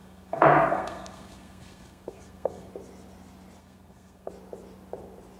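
Marker tip tapping and stroking on a whiteboard as letters are written: faint short ticks in two groups of three. About half a second in, one loud sudden knock that dies away over about half a second, and a steady low hum underneath.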